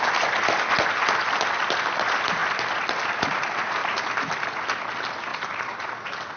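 Applause from a seated group clapping, with single claps standing out, tapering off toward the end.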